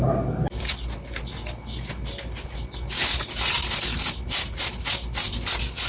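A broom sweeping a floor: a run of short brushing strokes, about three a second, starting about two and a half seconds in.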